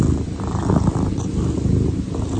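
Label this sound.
cat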